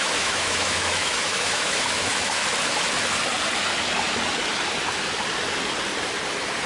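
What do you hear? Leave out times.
Small forest stream running over rocks, with water falling down a rock face in a small cascade.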